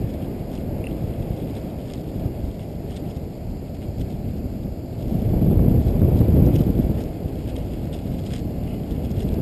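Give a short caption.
Wind buffeting the camera microphone of a paraglider in flight.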